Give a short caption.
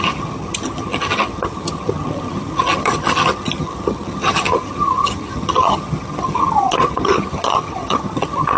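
Kitchen knife slicing and chopping boiled pork face meat on a plastic cutting board.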